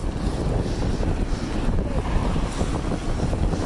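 Wind buffeting the microphone on a moving mountain bike, mixed with the rumble of its tyres on a rough asphalt path: a loud, steady low noise.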